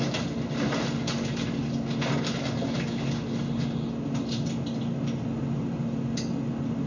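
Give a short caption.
Rummaging through an open refrigerator.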